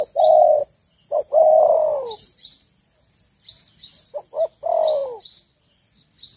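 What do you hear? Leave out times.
Spotted dove cooing.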